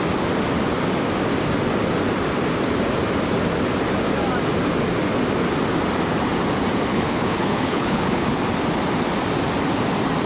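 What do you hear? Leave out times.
Whitewater rapid pouring over rock ledges: a steady, loud rush of water noise without let-up.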